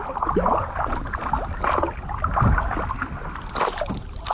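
Paddles dipping and splashing in river water with uneven strokes, over a steady low rumble.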